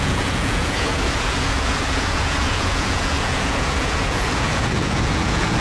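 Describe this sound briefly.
Steady city traffic noise mixed with the rushing hiss of large fountain jets.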